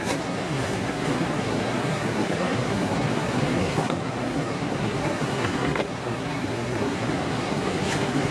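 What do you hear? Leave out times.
A fish being filleted with a knife on a plastic cutting board.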